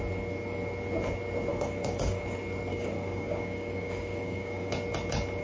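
Light clicks and taps of a small screwdriver and parts being handled on a keyboard's circuit board, with a sharper click about two seconds in and a few more near the end, over a steady faint hum.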